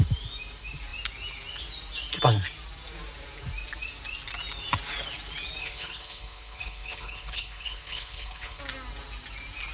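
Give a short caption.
Steady, high-pitched chorus of jungle insects, with scattered short chirping calls beneath it and a few soft knocks.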